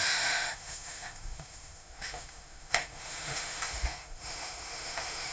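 A person sniffs in loudly, then a few light clicks follow.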